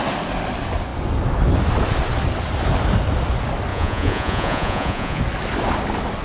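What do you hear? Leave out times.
Small waves washing and lapping onto a sandy shore, with wind buffeting the microphone.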